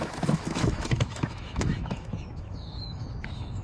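Handling noise in a small metal boat: a sharp knock, then a run of irregular knocks and clatter over about two seconds, settling quieter. Faint high bird chirps come later.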